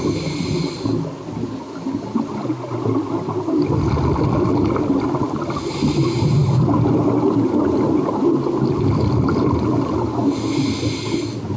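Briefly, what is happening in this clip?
Scuba diver breathing underwater through a regulator.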